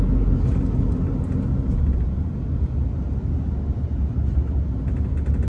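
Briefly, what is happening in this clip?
Car noise: a steady engine hum with a hiss over it.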